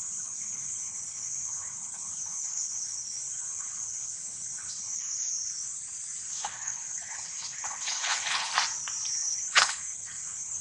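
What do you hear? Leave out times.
Steady, high-pitched chorus of insects such as crickets or cicadas.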